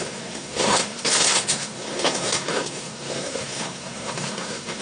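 Plastic packaging wrap crinkling and rustling as it is handled and folded, in a few short bursts during the first half, then only faint crackles.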